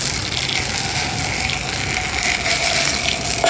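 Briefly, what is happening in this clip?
Small foam beads pouring out of a plastic bottle into a bowl of clear slime, a soft rustling hiss, with a few sharp taps of plastic.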